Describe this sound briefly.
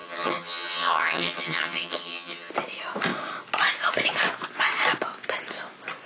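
A whispering voice over the rustle and taps of a cardboard-and-plastic iPad mini Smart Cover box being handled and opened.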